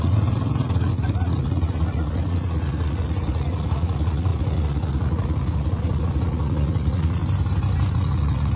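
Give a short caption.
Drag race car engine idling loudly close by, a deep steady note.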